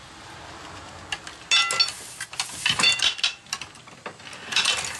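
Old letterpress printing press clinking and clicking as it is set up and starts a print. Its metal parts give a sharp ringing clink about a third of the way in, then a quick run of clicks and knocks, and another burst near the end.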